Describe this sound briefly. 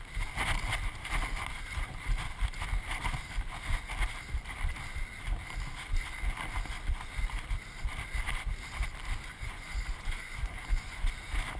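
Wind buffeting the microphone of a handheld camera carried by a running person, with irregular footfalls on a dry dirt trail and brushing against dry grass.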